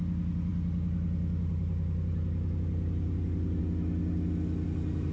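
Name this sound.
truck engine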